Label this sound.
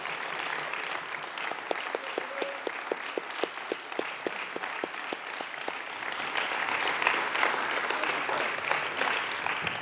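applause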